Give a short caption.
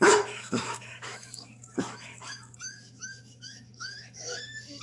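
Puppies whimpering and yipping through a laptop speaker in quick, repeated high cries, while a dog in the room barks loudly.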